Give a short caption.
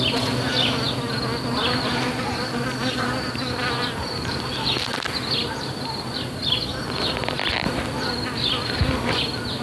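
Honeybee colony buzzing steadily over the exposed frames of an open hive.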